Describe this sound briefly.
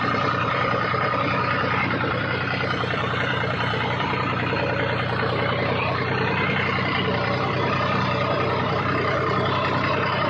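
A steady engine running sound, like a diesel tractor's, held at an even speed with no revving.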